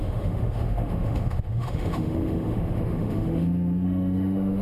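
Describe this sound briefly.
BMW E36 323ti's straight-six engine heard from inside the cabin, accelerating hard.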